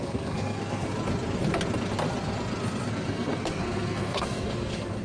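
Small fishing boat's engine running steadily at idle, with a few sharp knocks and clicks from gear being handled aboard.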